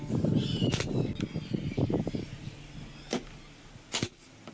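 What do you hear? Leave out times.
Nail gun firing brads into pine trim strips.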